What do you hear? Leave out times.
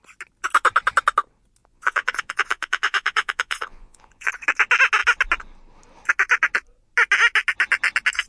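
Dolphin burst-pulse calls.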